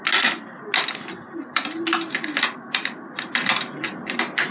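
Irregular clicks and light clatter of a mathematical set's pieces (set squares, protractor, ruler, small pencil) being handled.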